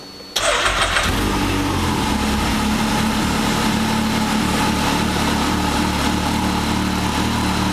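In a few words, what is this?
UTV engine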